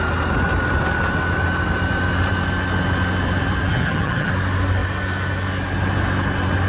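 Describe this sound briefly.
Small motorcycle engine running while riding along a road, its note rising and falling with the revs.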